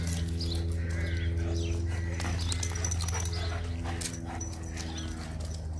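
Greyhounds playing on concrete, their paws pattering and scuffling in quick uneven clicks, over a steady low hum. Faint bird chirps can be heard now and then.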